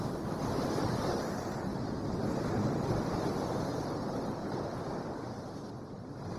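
Rough open-sea waves splashing and breaking into spray, a steady rushing that eases slightly near the end.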